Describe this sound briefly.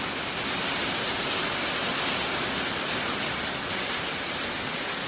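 Heavy rain hitting a tin roof: a dense, steady hiss.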